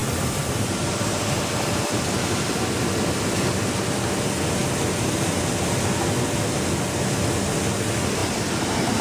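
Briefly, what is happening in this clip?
Small electric grain flour mill plant running, a loud steady mechanical noise.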